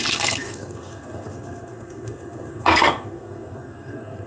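Hot water pouring into a pot of roasted tomatoes and onions, stopping within the first second. Then one sharp knock on the pot about three seconds in.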